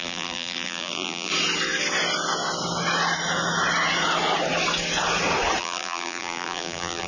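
A machine running with a steady, loud rushing noise; a low hum joins in near the end.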